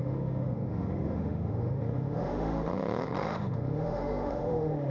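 Off-road vehicle engine revving in repeated rising and falling swells while a stuck side-by-side is pulled out of deep mud, with a brief rush of noise a little over three seconds in.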